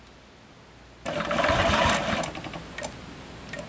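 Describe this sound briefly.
Honda Ruckus scooter's small four-stroke single-cylinder engine starting.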